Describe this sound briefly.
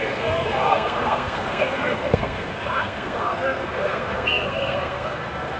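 Scattered shouts and calls from spectators and players at a rugby match.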